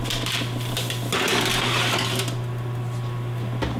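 A metal baking tray slid onto the wire rack of a hot wall oven: a few light clicks, then a second or so of scraping and clattering of metal on metal, over the oven's steady low hum. The oven door starts to swing shut near the end.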